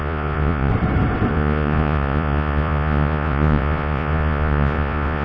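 Pushback tug's engine running steadily under load close up, mixed with the loud rumble of jet aircraft on the apron.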